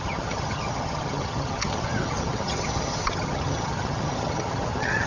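Two sharp clicks about a second and a half apart over a steady low background rumble.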